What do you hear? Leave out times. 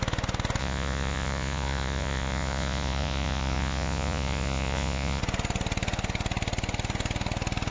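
VST Shakti power tiller's single-cylinder diesel engine running steadily under load while its rotary tiller turns the soil, the newly replaced clutch engaging and driving the rotor.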